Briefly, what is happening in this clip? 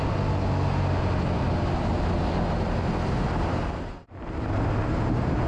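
Suzuki SV400S 90-degree V-twin running steadily at low road speed, its low engine note mixed with heavy wind and road noise.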